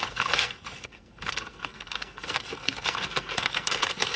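Paper food wrapping and bag crinkling and rustling as they are handled, in two stretches with a short lull about half a second in.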